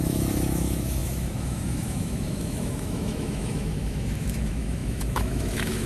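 Kawasaki Ninja ZX-25R's 250 cc inline-four engine idling steadily through a Yakuza Racing aftermarket slip-on exhaust, with a sharp click about five seconds in.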